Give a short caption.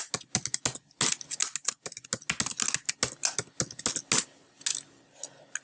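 Computer keyboard typing.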